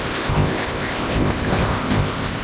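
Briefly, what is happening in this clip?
East Sea surf breaking and washing onto a sandy beach, a steady rush that swells several times as waves come in, with wind blowing on the microphone.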